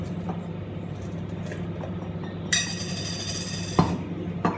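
Cookware clatter over a steady low hum: a high grating scrape starts suddenly and lasts just over a second, ends in a sharp knock, and another knock follows soon after.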